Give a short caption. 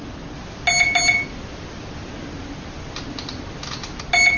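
Flycolor brushless ESC beeping its programming-menu codes through the boat's brushless motor.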